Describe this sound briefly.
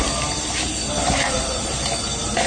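Hands kneading and squeezing a soft tapioca-starch dough in a bowl: irregular soft squishing and rubbing noises, with a few louder swishes.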